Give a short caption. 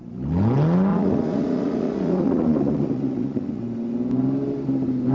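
Car engine idling.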